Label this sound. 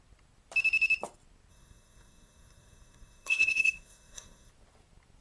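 spot welder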